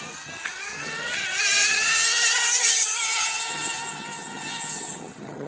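Nitro RC car's small glow engine at full throttle on a high-speed pass. It makes a high, wavering whine that climbs in pitch over the first second and a half, is loudest about three seconds in, then fades away and dies out a little after five seconds.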